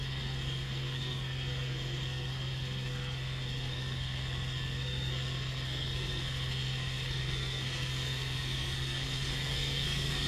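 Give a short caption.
Helicopter's engine and rotor running steadily in flight, heard from inside the cabin as a constant low hum with a steady hiss over it.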